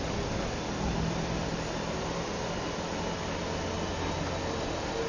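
Kinkisharyo light rail car heard from inside its passenger cabin while running along the line: a steady rumble and hiss, with a low hum underneath. A steady higher tone joins near the end.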